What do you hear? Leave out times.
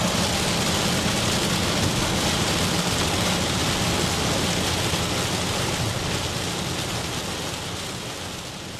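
Heavy rain falling on a moving car's roof and windshield, heard from inside the cabin, with a steady low hum of engine and tyres underneath.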